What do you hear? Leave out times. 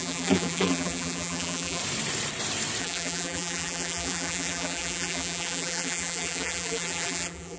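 Metal spatula stirring and scraping leafy greens in a hot karahi, with repeated clinks and knocks against the pan over a steady sizzle.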